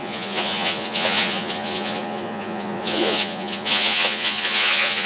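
Clear cellophane wrapping crinkling as it is handled and pulled off a candle, growing loud and dense about two and a half seconds in.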